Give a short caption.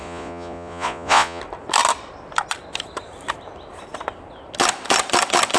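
Airsoft guns firing: sharp single shots.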